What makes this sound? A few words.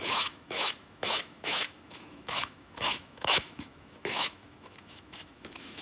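nail file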